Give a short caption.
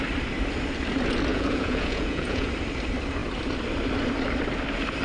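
A 2021 Ibis Mojo HD5 mountain bike being ridden fast downhill on a rocky dirt singletrack: a steady rush of wind on the mic mixed with tyres rolling over dirt and rock and the bike rattling.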